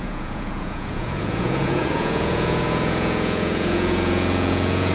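Subaru Legacy Touring Wagon 2.0GT spec B's turbocharged EJ20 flat-four, just started and still cold, revved from idle up to about 3000 rpm and held there. The rise begins about a second in and the note then stays steady.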